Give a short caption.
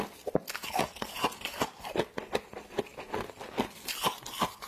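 Close-miked biting, crunching and chewing of mouthfuls of packed freezer frost, a dense run of crisp crackles.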